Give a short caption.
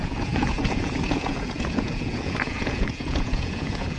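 Yeti SB5 full-suspension mountain bike riding fast down rocky dirt singletrack: a steady rumble of Maxxis knobby tyres over dirt and stones, with frequent small knocks and rattles from the bike as it hits rocks.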